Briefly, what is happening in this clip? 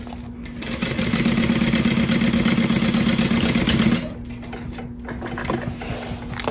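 Juki industrial sewing machine stitching vinyl.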